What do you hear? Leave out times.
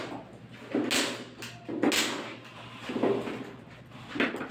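Irregular sharp plastic clicks and knocks of tile leveling clips and wedges being fitted and tightened against a large wall tile, about nine in all, some in quick pairs.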